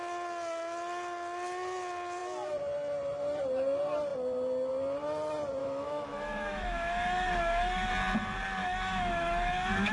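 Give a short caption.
Formula One car's engine held at high revs while its rear tyres spin against a pull. The pitch wavers up and down, with abrupt jumps where the shots change.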